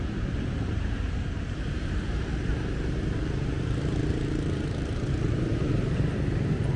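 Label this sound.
street traffic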